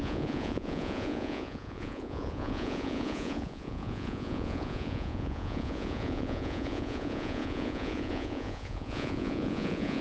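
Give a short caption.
Wind buffeting the microphone of a camera worn by a downhill skier, mixed with the skis hissing and scraping over firm snow. The noise swells and eases repeatedly, with a few brief lulls.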